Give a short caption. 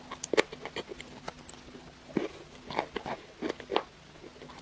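Close-miked biting and chewing of crunchy chalk, a rapid run of crisp crunches.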